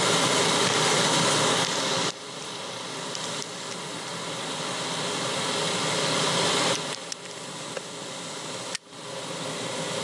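WMF 3 kW electric kettle heating a litre of water just short of the boil: a steady rushing hiss as steam bubbles form and collapse on the element, the sign that the water is nearing the boil. The sound drops away abruptly twice, then builds back up.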